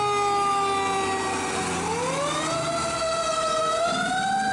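Fire truck siren wailing. Its pitch slowly falls for about two seconds, then climbs again and holds high.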